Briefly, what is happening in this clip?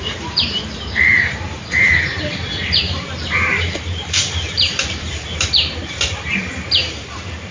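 Small birds chirping.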